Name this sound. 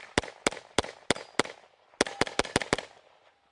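pistol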